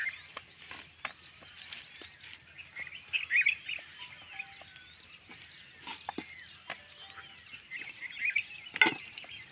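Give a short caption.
Many short bird chirps and calls, with scattered sharp clicks and taps.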